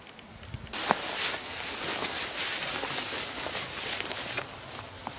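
Footsteps and rustling in dry meadow grass, a steady crackly rustle dotted with small clicks that starts abruptly about half a second in.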